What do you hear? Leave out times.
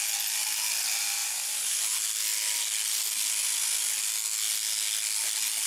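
Electric shearing handpiece, driven through a flexible shaft from an overhanging motor, running steadily as its cutter clips mohair fleece from an Angora goat.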